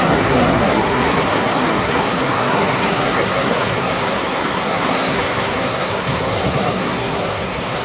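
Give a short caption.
Ocean surf breaking and washing up a sandy beach.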